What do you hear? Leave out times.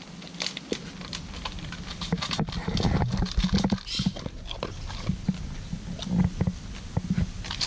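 A dog eating dry kibble and cucumber slices from a stainless steel bowl: a steady, irregular run of crunching and chewing clicks.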